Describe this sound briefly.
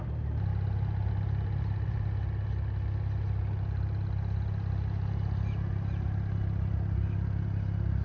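Cadillac CT4-V Blackwing's twin-turbo 3.6 L LF4 V6 idling steadily, heard at the open engine bay.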